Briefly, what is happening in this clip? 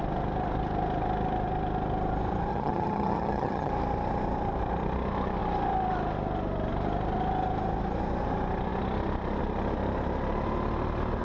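Go-kart engine running hard, heard from the driver's seat. Its high note rises and dips as the kart slows for corners and speeds up again, over a steady low rumble.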